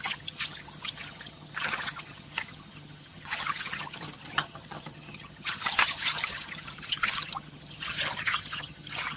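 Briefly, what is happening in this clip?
Hands and bare feet splashing and sloshing in shallow muddy water while groping through the mud, a run of irregular splashes.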